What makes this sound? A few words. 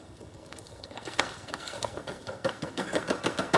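plastic packet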